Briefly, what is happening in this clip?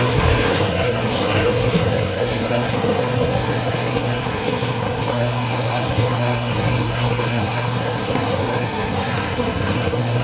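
A bus engine runs steadily, heard from inside the passenger cabin.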